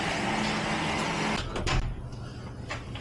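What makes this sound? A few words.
door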